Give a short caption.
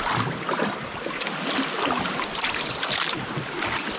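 Water splashing and lapping around a small outrigger paddle canoe, with irregular short splashes over a steady wash of water.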